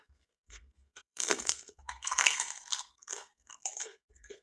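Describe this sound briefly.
Close-up mouth sounds of pani puri being eaten: crisp hollow puri shells crunching and being chewed.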